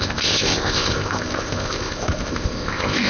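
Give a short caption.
Water sloshing and splashing around people wading waist-deep through a shallow backwater.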